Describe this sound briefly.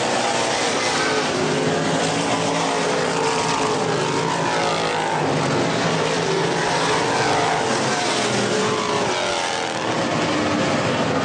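A field of dirt-track stock cars racing, several engines running hard at once, their pitches rising and falling over one another as the cars lap the track.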